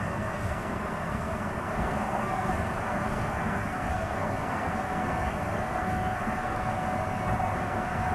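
Sapporo Subway 9000-series rubber-tyred train running through the tunnel, heard from inside the car: a steady rumble of running noise, with a thin steady whine that grows stronger about one and a half seconds in.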